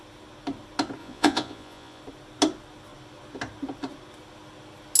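Light metal clinks and knocks as a sway bar end link is worked at its strut bracket, then a ratchet clicking through one quick stroke near the end.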